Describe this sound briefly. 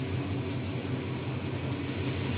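Pet-treat food extruder line running in a factory hall: a steady machine drone with a constant high-pitched whine over it.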